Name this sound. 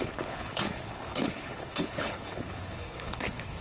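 footsteps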